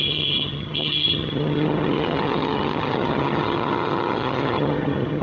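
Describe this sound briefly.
Motorcycle engine running and revving up and down through the gears.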